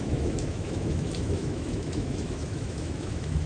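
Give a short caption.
Steady rain falling, with fine pattering drops and a low rumble of thunder.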